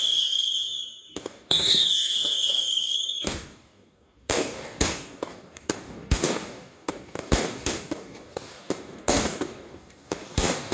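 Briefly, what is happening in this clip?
Multi-shot fireworks cake firing aerial shots.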